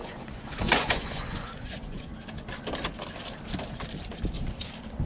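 Knocks and slaps as a hooked stingray is swung up over the rail and lands on the pier's perforated plastic decking, the sharpest about a third of half a second in and around half a second in. Wind rumbles on the microphone.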